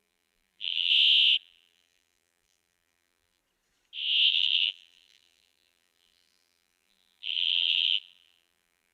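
Brambling giving its drawn-out, buzzy wheezing note three times, each about three-quarters of a second long, swelling and then cutting off, about three seconds apart.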